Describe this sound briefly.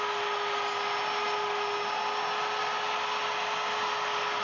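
Router spindle on a ShapeOko CNC mill running steadily at high speed, its cutter milling MDF, with a steady high whine. Mixed in is the continuous noise of a vacuum pulling sawdust through the dust shoe's hose.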